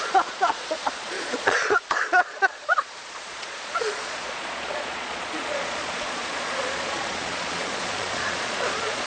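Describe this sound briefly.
Steady rush of water spilling over a pond's stone weir edge.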